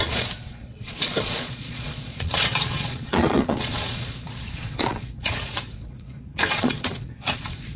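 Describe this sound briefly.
Irregular knocks and scrapes of a long-handled wooden garden tool working the soil and weeds, about a dozen strokes spaced unevenly.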